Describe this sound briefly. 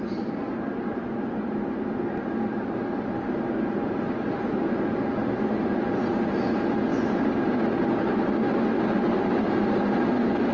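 Container freight train hauled by a Korail locomotive rolling past along a station platform.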